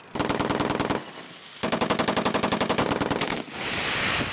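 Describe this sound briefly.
M240B medium machine guns firing bursts.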